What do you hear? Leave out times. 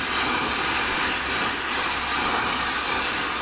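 Oxy-acetylene torch burning with a steady hiss while it heats a seized gear-shift shaft.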